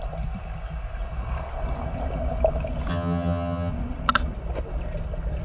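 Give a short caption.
Water heard through an action camera: a steady low underwater rumble with faint gurgling.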